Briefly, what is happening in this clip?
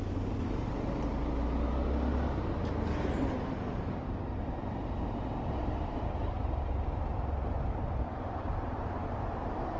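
Honda Monkey 125's single-cylinder four-stroke engine running under way, buried in a heavy low wind rumble on the microphone.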